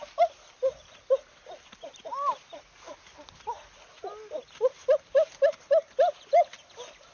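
Quail giving short repeated calls, with a quick run of about five calls a second from about four and a half seconds in.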